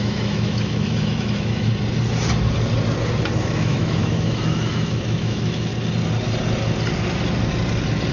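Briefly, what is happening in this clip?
Battery-powered TrackMaster toy train motor whirring steadily as the engine runs along plastic track, with a few sharp clicks as it passes over track joints.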